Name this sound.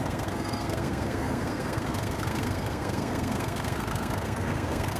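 diesel locomotive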